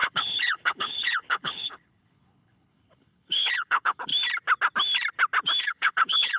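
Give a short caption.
Grey francolin calling.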